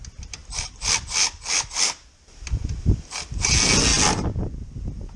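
Cordless electric ratchet running a bolt down: about six short pulses in the first two seconds, then one longer run of just under a second. It is tightening the bolt that holds the power-module bracket on the fender.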